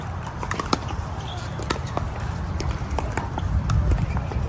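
Pickleball paddles hitting the hard plastic ball, with ball bounces on the court: many sharp pops at irregular spacing from this and neighbouring courts.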